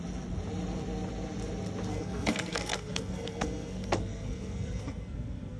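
Mini excavator engine running steadily while its hydraulic screw-cone log splitter bores into a log. Sharp wood cracks come in a quick cluster about halfway through as the log splits, with one more crack shortly after.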